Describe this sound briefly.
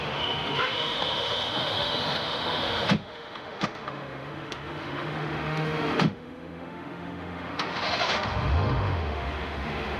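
City street traffic: cars running and car horns tooting, with abrupt cuts in the sound.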